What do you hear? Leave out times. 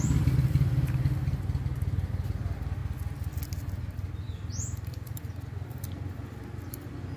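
A petrol engine running.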